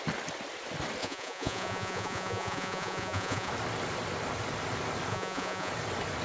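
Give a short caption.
Stream water pouring over a low weir into a pool.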